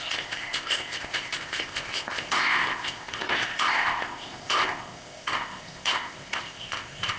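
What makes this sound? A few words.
crossing bell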